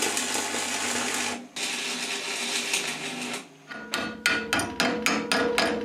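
Electric arc welding on steel: a steady hiss with a low hum in two runs of under two seconds each, split by a short break. About three and a half seconds in, a hammer starts striking the fresh weld on the steel bar, about four blows a second.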